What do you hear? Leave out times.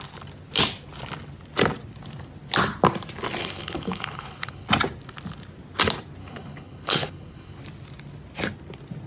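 Thick white slime with crunchy mix-ins being pressed, poked and pulled by hand.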